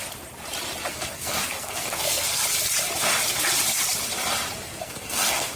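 Shallow pond water sloshing and splashing in irregular bursts as several people wade through it and push bamboo polo fish traps into the water, with a cluster of splashes in the middle and another near the end.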